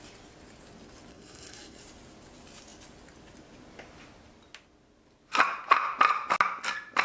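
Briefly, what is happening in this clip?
Wooden pepper mill grinding black pepper.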